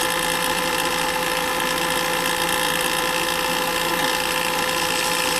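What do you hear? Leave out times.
A steady hiss with a constant buzzing hum under it, unchanging throughout.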